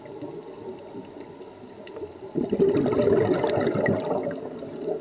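Underwater: a scuba diver's exhaled breath bubbling out of the regulator, a loud burst starting about halfway through and lasting about two and a half seconds, over a quieter water rush.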